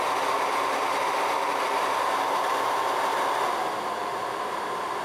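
ReproNizer 7D Plus hair dryer running on its top airflow setting (3): a steady rush of air with a high motor whine, a little loud. The whine and the rush ease slightly about three and a half seconds in.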